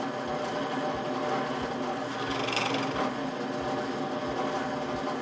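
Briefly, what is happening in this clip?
Drill press motor running steadily while its bit is plunged into a wooden 4x4 block to cut shallow cupped holes.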